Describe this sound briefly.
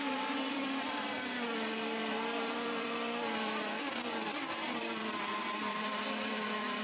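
Several radio-controlled model racing boats running flat out, their small high-revving motors making an overlapping high buzz whose pitches rise and fall as the boats race.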